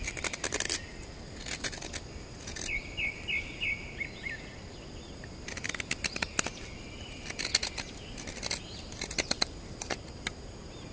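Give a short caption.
Birds chirping in short repeated trills over a steady high insect drone, with sharp clicks and scraping sounds coming and going.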